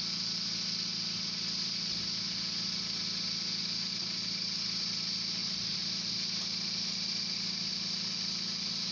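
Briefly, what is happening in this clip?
Mini excavator's diesel engine running.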